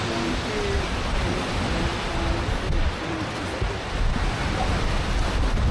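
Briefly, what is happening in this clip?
Gulf surf washing steadily on the shore.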